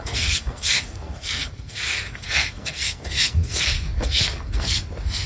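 Footsteps scuffing and crunching on dry, stony dirt at a steady walking pace, about two steps a second.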